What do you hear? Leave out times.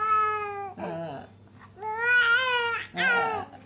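A baby cooing and babbling: four drawn-out, high-pitched vowel sounds with short pauses between them, the contented cooing of a smiling infant.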